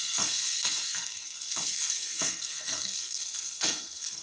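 Grated-potato pancake, just flipped, sizzling in hot oil in a frying pan, with a spatula scraping and knocking against the pan several times; the loudest knock comes near the end.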